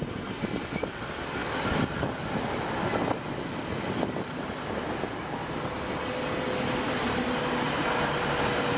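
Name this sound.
train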